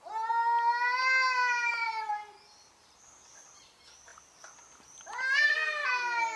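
Two cats in a fight standoff yowling at each other: two long, loud caterwauls of about two seconds each, the first rising then sagging in pitch, the second wavering and falling, the threat yowls of rival cats squared up before or between attacks.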